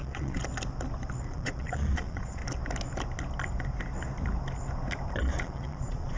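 Gloucestershire Old Spot pig with its snout in a water bowl, drinking: irregular wet slurping and smacking clicks, with one louder, deeper noise about two-thirds of the way through.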